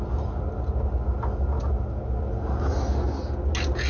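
Low steady rumble with a few light clicks and taps, sharper and closer together near the end, from a gloved hand handling the bus-bar connections on a Prius hybrid battery pack.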